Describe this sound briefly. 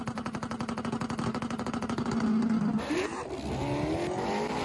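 Honda Del Sol drag car's engine held at raised revs on the starting line.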